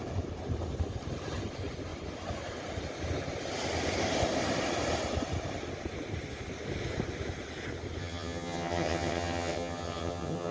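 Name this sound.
ocean waves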